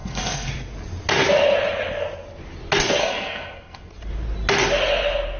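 Four sharp clicks, evenly spaced about a second and a half to two seconds apart, with a faint hiss between them.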